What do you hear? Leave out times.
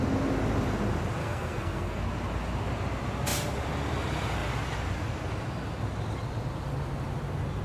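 Road traffic: a steady low rumble of passing vehicle engines, rising and falling as they speed up and slow down.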